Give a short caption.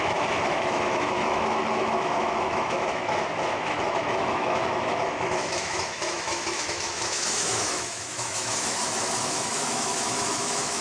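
Twin-turbocharged 632 cubic-inch big-block V8 running on an engine stand and being revved up and down.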